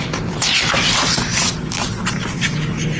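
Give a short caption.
Paper being handled at a planner.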